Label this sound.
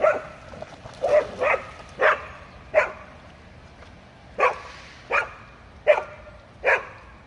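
dog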